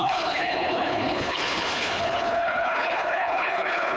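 Live wrestling crowd shouting and cheering, with a louder swell of cheering about one and a half seconds in.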